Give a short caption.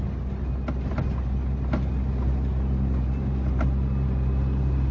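International 9300 truck's diesel engine pulling under load.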